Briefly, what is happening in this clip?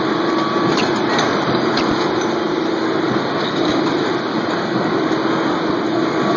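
Vertical impact extrusion press for aluminium capacitor shells and cans running with a steady hum.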